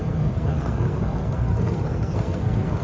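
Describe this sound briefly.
Steady low rumble of a large airport terminal's background noise, with a fainter hiss above it.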